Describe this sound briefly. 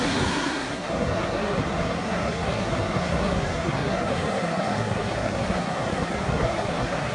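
Ocean surf breaking and washing up a sandy beach: a steady rushing noise.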